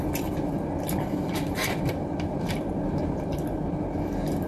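Close-up eating sounds: sushi being chewed with the mouth closed, and a few light clicks of wooden chopsticks against a plastic food tray, the sharpest about two seconds in, over a steady low room hum.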